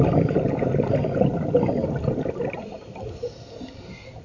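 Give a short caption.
Scuba diver breathing through a regulator underwater.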